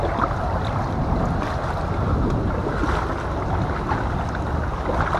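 River water washing steadily against a kayak hull, with a few small splashes and wind buffeting the camera microphone.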